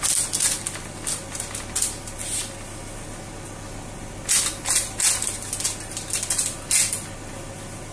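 A latex-gloved hand pushing potato chunks, sausage and red pepper around a metal baking tray lined with baking paper: irregular crinkles of the paper and soft clicks as pieces are shifted, most of them bunched in a few spells, over a faint steady hum.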